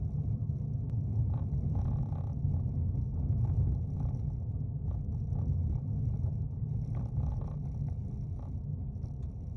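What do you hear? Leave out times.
Car driving on a rough, narrow old road, heard from inside the cabin: a steady low rumble of tyres and engine.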